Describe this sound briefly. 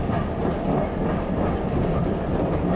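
Heard from inside a moving railway carriage: the steady rumble of the coach running along the track, with the clickety-clack and knocks of the wheels over the rail joints.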